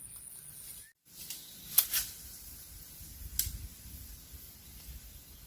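Outdoor wind rumbling on the microphone, with a few short sharp clicks. The sound drops out completely for a moment about half a second in.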